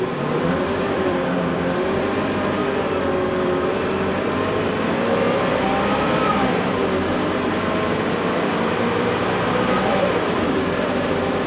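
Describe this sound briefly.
The Scania K230UB city bus's five-cylinder diesel engine and drivetrain, heard from inside the passenger cabin.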